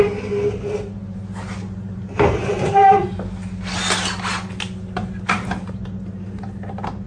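Hand tools and metal scooter parts clinking and clattering in a few separate bursts, one with a short metallic ring, over a steady low hum.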